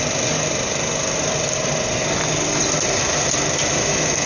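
Muri roasting machine running steadily as it turns out popcorn onto its sieve, with a few sharp ticks about three to four seconds in.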